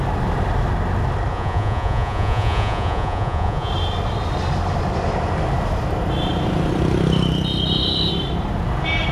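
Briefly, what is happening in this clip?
Steady road traffic and vehicle engine noise from a moving motorbike, with many short vehicle horn toots sounding again and again.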